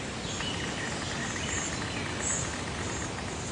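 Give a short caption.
Outdoor nature ambience: a steady hiss of background noise with scattered short, high-pitched chirps.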